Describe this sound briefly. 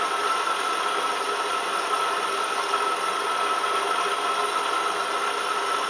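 Balay T-8295 front-loading washing machine in a wash cycle, its drum turning with a steady mechanical hum.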